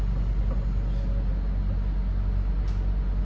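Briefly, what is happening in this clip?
Steady low hum at an even level, with a few faint light ticks.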